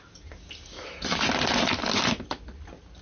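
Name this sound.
snack bag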